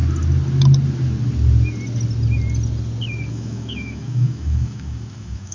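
Low rumble on the phone microphone outdoors, with a single sharp click about half a second in. Four faint, short high chirps, evenly spaced about two-thirds of a second apart, come between one and a half and three and a half seconds in.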